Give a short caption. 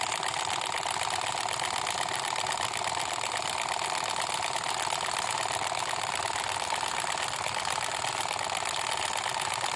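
Small motor of a miniature model diesel water pump running steadily with a fast, even buzz while the pump pushes water out of its outlet pipe.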